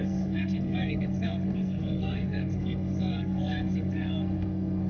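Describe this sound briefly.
Steady engine and road drone inside a Subaru Impreza GC8's cabin at a constant highway cruise, loud and unchanging in pitch, with a man talking over it.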